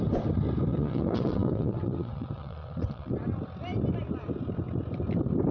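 John Deere 5105 tractor's three-cylinder diesel engine working under load as it pulls a cultivator and harrow through the field, a steady low rumble.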